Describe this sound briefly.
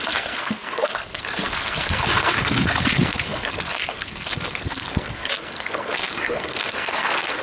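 Water splashing and trickling.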